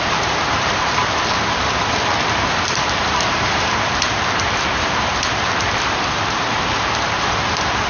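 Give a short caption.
Steady rain falling on a surface: an even hiss, with a few sharp drop taps scattered through it.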